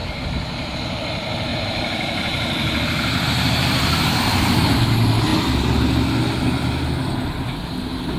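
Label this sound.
dump truck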